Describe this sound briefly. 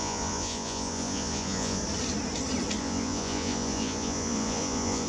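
Twin GE90 turbofans of a Boeing 777-300ER running steadily at taxi power as the jet rolls onto the runway.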